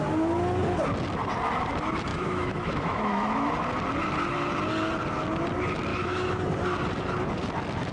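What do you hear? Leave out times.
Nissan Skyline R33's turbocharged RB25DET straight-six heard from inside the cabin while drifting. The revs climb and drop back again and again, and the tyres squeal and skid through the slides.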